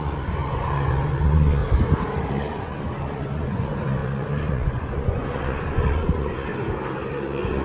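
A steady, low engine drone that fades near the end, over outdoor ambience, with irregular low rumbles around one and a half seconds in.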